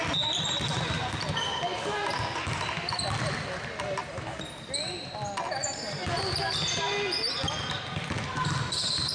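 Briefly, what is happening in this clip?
Live basketball game in a large gym: a basketball bouncing on a hardwood court, sneakers squeaking in short high chirps, and indistinct shouts from players and coaches.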